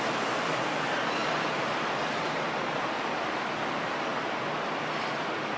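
Odakyu Romancecar electric train rolling past along a station platform: a steady rush of wheel and running noise with a faint low hum.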